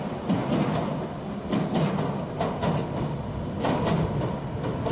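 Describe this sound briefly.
Class 483 electric train, ex-London Underground tube stock, running past on the pier railway, its wheels clicking over the rail joints.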